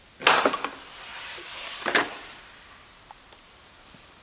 Portesham, Dorset, UK - church door and bells
opening of gate, church door and bells ringing
19 October 2013, 11:00